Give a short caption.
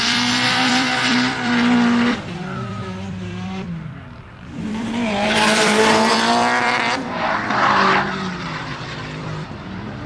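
Turbocharged Subaru EJ20 flat-four in a rear-drive Impreza WRX STI drift car, fitted with an external wastegate and screamer pipe. The engine revs up and down over and over through the drift while the tyres squeal and skid.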